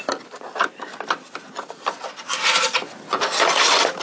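Toy cash register in use: a short beep and click as a keypad button is pressed, a few more plastic clicks, then a plastic play card scraping and rubbing against the register's card reader for a couple of seconds.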